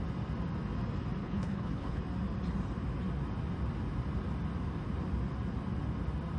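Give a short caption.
Steady cabin noise of an Airbus A220-100 on approach, heard from a window seat: a low, even drone of airflow and its Pratt & Whitney PW1500G engines, with faint steady tones on top.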